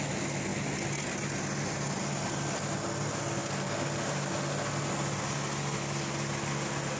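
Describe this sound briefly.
Powerscreen Chieftain 2100 tracked screening plant running: its Deutz diesel engine hums steadily under the clatter of the vibrating screen and conveyors.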